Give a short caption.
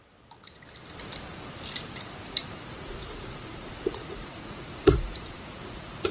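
Cardboard product box handled and a metal utility knife picked up and set to its seal: scattered light clicks and taps.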